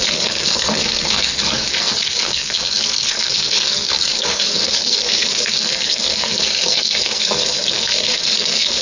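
Breaded schnitzel cutlet frying in a wok of hot oil: a steady, dense sizzle with fine crackling as the wok is rocked to keep the oil washing over the cutlet. This is the stage where the crust should start to puff away from the meat.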